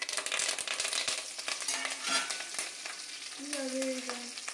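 Curry leaves, bay leaves and dried red chillies tipped into hot oil with mustard, cumin and fenugreek seeds in a steel pan, bursting into a loud crackling sizzle about a quarter second in, then frying on in a steadier sizzle as a wooden spoon stirs them: the tempering for sambar.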